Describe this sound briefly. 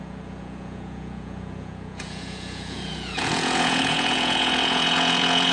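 Battery-powered impact driver driving a self-tapping screw through the 18-gauge steel bottom track.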